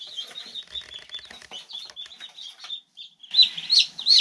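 Newly hatched chicken chicks peeping: a run of soft, high cheeps, then a string of much louder peeps starting about three and a half seconds in.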